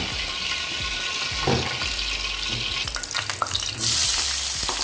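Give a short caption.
Chopped shallots, garlic and chilli frying in hot oil in an aluminium wok, stirred with a wooden spatula. A few clicks and knocks come first.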